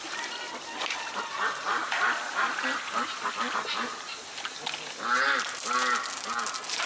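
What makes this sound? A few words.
animal call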